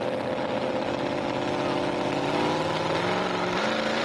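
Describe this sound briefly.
Mud-drag racing vehicle's engine running at high revs.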